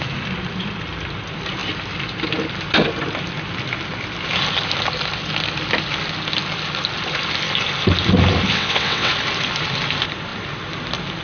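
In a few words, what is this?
frying food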